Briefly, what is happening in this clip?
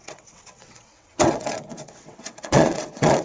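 Latex balloons being handled and knocked about, rubbing and bumping against each other and a plastic goblet.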